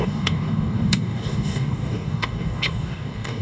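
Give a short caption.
Someone eating with chopsticks.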